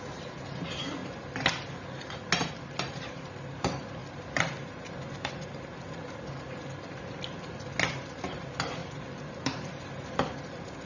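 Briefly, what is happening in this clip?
Metal spoon stirring beef curry in a nonstick frying pan.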